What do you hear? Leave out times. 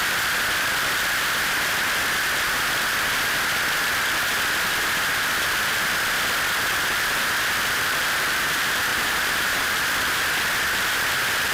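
Loud, steady rushing hiss of wind and road noise on a camera mounted on a motorcycle at highway speed. It is even and unbroken, with no engine note standing out.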